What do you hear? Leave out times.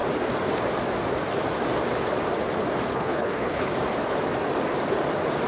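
Shallow river running over and around rocks: a steady, even rush of flowing water.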